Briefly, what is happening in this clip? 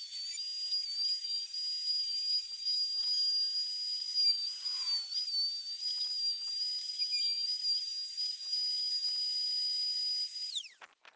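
Belt grinder running while a wooden hatchet handle is sanded on it: a steady motor tone with high sanding hiss, its pitch dipping again and again as the wood is pressed to the belt.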